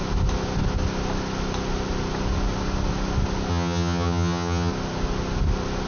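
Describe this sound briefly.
Steady mechanical hum of several held tones, as from a fan, with irregular deep thuds and a few faint clicks.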